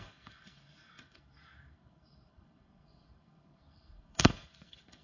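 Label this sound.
pellet pistol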